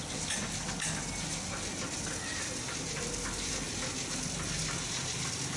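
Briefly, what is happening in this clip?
Open-air ride on a single-seat chairlift through woodland: a steady rustling hiss full of faint ticks.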